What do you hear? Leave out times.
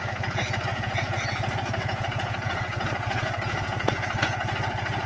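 Captain 250 mini tractor's diesel engine running steadily under load as it pulls a tined inter-cultivator between crop rows.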